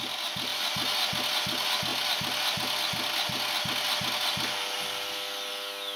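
Opel Z16XEP 1.6-litre 16-valve four-cylinder petrol engine cranked on its starter motor during a compression test on the first cylinder, pulsing evenly about four times a second. The cranking stops about four and a half seconds in and the starter whine falls away.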